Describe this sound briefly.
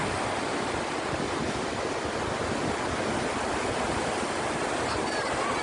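Surf breaking and washing up the beach: a steady rushing noise.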